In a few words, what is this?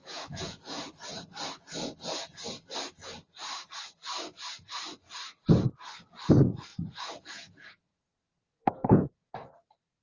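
wall scraping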